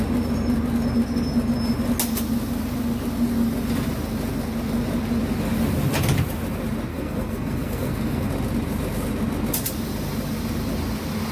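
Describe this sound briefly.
Scania DC09 five-cylinder inline diesel of a Scania K250UB city bus, heard inside the cabin near the rear, running steadily as the bus drives.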